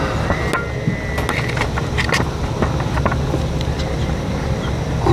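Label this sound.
clicks and animal call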